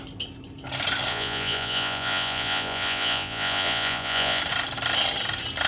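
Manual chain hoist ratcheting and its chains rattling as the hand chain is pulled, moving a hanging Toyota 3B diesel engine. A few clicks come first, then a fast, continuous clatter starts about half a second in and stops near the end.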